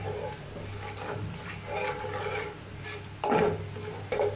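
Wooden spatula stirring and scraping across a metal pan of hot oil with whole spices, in irregular scrapes with one louder knock a little past halfway.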